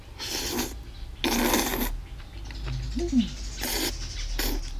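A person slurping saucy noodles off chopsticks: about five short, sharp slurps, the longest lasting under a second.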